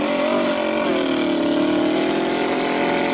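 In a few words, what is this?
model engine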